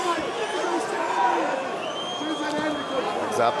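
Arena crowd noise with men shouting over one another, cornermen and spectators calling out during ground-and-pound in an MMA cage.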